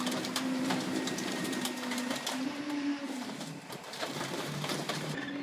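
The hydraulic packer and engine of a New Way Cobra Magnum rear-loader garbage truck drone steadily under load, shifting in pitch a few times. Over the drone, the Pontiac Grand Am's body cracks, snaps and crunches again and again as it is forced into the hopper.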